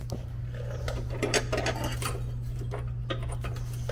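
Small clicks, scrapes and rustles of hands working among cables, metal linkage and packed pine needles and sticks on a riding mower's deck, over a steady low hum.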